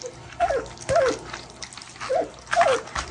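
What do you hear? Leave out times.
Three-week-old puppies giving a scattered string of short, high squeaks and whimpers while licking and lapping food off a plate, with small wet clicks and smacks from their mouths.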